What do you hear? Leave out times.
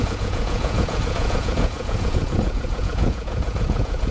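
Ford Escort RS2000 Mk2's Harris Performance-built four-cylinder engine on twin carburettors, heard from inside the engine bay as the car is driven hard: the engine runs under load and revs up and down, with intake noise and sharp cracks mid-way.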